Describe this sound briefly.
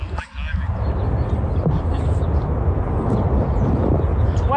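Players' voices shouting and calling across an open field, heard from a distance over a steady low rumble.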